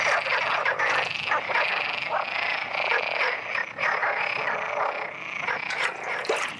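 A chorus of male frogs croaking from a pond, many pulsed calls overlapping without a break. These are spring breeding calls, made by pushing air from the lungs past the vocal cords and swelling the vocal sacs.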